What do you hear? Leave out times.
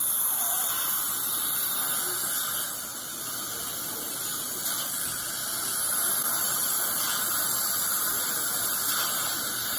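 Dental handpiece and suction running together: a steady high-pitched hiss while the tooth surfaces between the teeth of a prepared molar are polished smooth.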